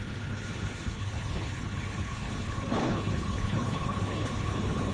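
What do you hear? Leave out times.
Bombardier AGC bi-mode railcar pulling slowly into the platform, with a steady low drone and a thin high whine.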